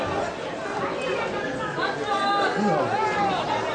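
Several people's voices talking and calling out over one another, with no clear words.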